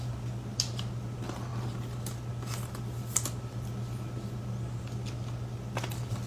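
Trading cards being handled and set down on a table: a few faint, scattered clicks and taps over a low steady hum.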